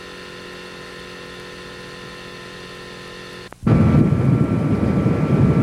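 A steady low hum for about four seconds. Then an abrupt cut to loud, gusty rumbling: wind buffeting a camcorder microphone over open floodwater.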